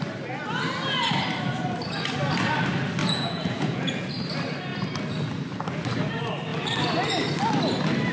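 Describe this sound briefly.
Basketball bouncing on a hardwood gym floor, echoing in a large hall.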